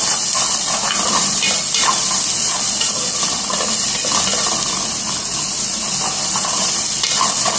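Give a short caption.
Chopped onions with ginger-garlic paste sizzling in hot oil in an aluminium pot, stirred with a wooden spoon that scrapes and taps against the pot. A steady hiss runs under frequent short clicks from the spoon.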